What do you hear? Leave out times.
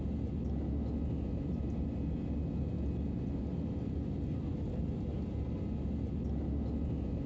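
Cabin noise of an Airbus A320 climbing after takeoff: the jet engines' steady rumble, with a few faint steady whining tones above it.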